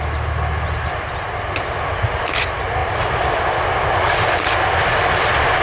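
Kyoto Tango Railway 'Tango no Umi' diesel railcar approaching in the distance, its running sound growing louder over the last couple of seconds. A few short sharp clicks come about one and a half, two and a half and four and a half seconds in.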